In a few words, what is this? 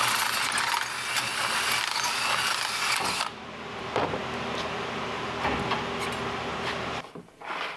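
power tool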